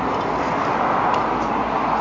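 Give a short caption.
A road vehicle passing by.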